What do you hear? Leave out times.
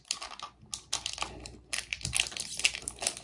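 A plastic candy-bar wrapper crinkling and tearing as it is picked at and pulled open by hand, in a rapid, irregular run of crackles.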